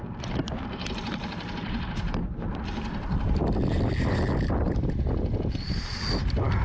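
Steady low rumbling noise, growing louder about three and a half seconds in, with scattered irregular clicks and knocks from handling close to the microphone.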